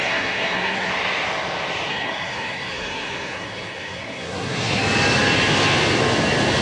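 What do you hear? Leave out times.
Airplane engines running at the airport, slowly growing louder with a steady whine.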